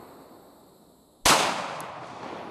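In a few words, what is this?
pistol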